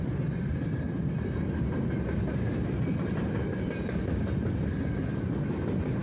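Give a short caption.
Freight train of open gondola wagons rolling past close by, wheels rumbling and clattering on the rails.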